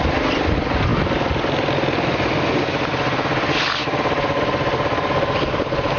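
Kasinski Comet GTR 650 V-twin motorcycle engine running at low speed in slow traffic and settling into a steady, pulsing idle as the bike comes to a stop. A brief hiss comes about three and a half seconds in.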